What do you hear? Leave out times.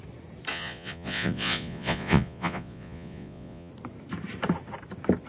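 Handling sounds from a leather notebook as a small brass charm is threaded onto its elastic cord and the cord is stretched and tied: scattered rustles and light clicks in two clusters.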